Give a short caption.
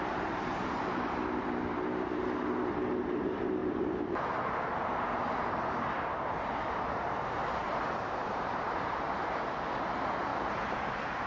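Motorway traffic: lorries and cars passing, a steady wash of tyre and engine noise.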